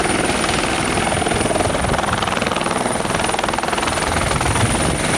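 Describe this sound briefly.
Eurocopter EC120 Colibri helicopter hovering close to the ground and slowly turning in place, its rotor and turbine running steadily and loudly.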